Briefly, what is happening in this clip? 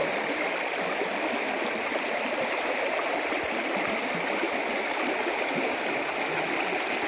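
Shallow, fast stream flowing over rocks: a steady rushing and rippling of water that does not change.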